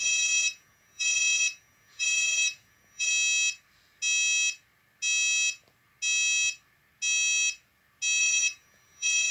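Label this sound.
alarm keypad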